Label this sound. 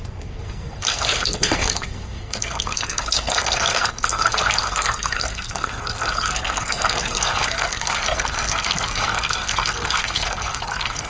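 draining liquid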